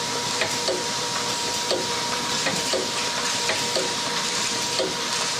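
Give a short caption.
DEL intermittent lid plugging machine running.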